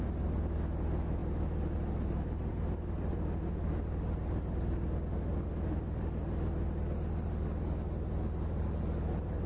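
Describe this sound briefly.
A tour boat's engine running steadily, heard from on board: a deep, even hum with a constant rushing noise over it.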